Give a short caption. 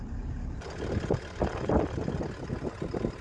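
Toyota Land Cruiser 70-series pickup's engine idling, a steady low hum heard from inside the cab.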